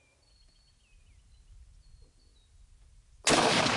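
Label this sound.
rifle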